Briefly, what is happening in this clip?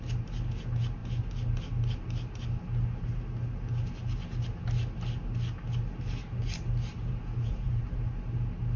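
Toothbrush bristles scrubbing a small brass pinion gear from a spinning reel.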